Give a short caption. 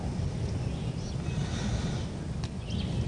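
A strand of waxed jute twine burning with a small flame, giving a few faint, sharp crackles over a quiet outdoor background.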